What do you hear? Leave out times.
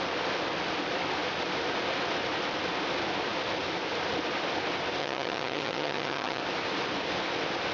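Small waterfall spilling over a rock ledge into a pool: a steady, unbroken rush of water.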